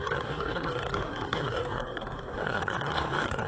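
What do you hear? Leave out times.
Steady rush of wind buffeting a handlebar-mounted camera on a road bike riding at speed, mixed with the rumble of the tyres on asphalt.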